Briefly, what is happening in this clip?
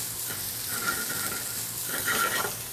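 Blanched kale and shallots sizzling in olive oil in a hot frying pan.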